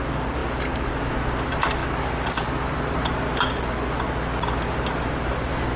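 Light clicks and taps of metal parts as the homemade case splitter is handled on the engine case, with two sharper clicks about one and a half and three and a half seconds in.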